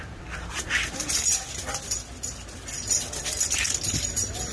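Siberian husky whining in a rapid, irregular run of short, high-pitched bursts.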